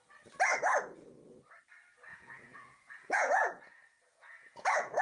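Small dog barking: three pairs of quick, loud barks, about half a second in, past three seconds, and near the end, with fainter sounds between them.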